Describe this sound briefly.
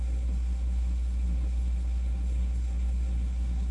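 Steady electrical hum and buzz with a low hiss, unchanging throughout.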